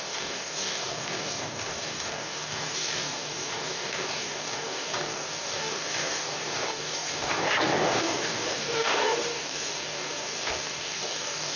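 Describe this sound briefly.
Victorian Railways J class oil-fired steam locomotive J549 edging slowly onto its carriages.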